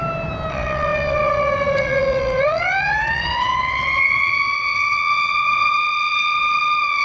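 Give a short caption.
A sheriff's Chevrolet Tahoe's siren on a fast yelp, rapid up-and-down sweeps.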